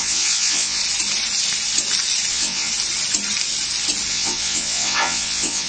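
Chopped onions sizzling in hot oil in a metal kadai, with a steady hiss. A steel spatula stirs them, scraping the pan in short strokes every second or so.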